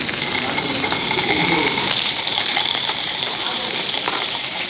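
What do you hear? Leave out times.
Marinated beef and pork belly sizzling steadily in hot oil on a Korean barbecue grill pan, with a few light clicks of metal tongs.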